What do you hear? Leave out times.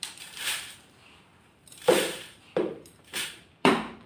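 Raw rice grains poured from a bowl into a plastic blender jug in a series of short pours, about eight in all.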